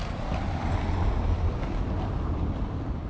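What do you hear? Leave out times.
A car driving, heard from inside the cabin.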